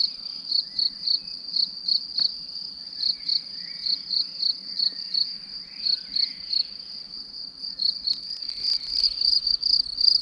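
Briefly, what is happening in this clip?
Crickets chirping.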